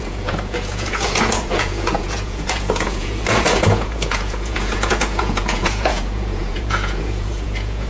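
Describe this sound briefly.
Scattered clicks, taps and knocks of plastic food containers and their lids being handled and pressed shut on a kitchen counter.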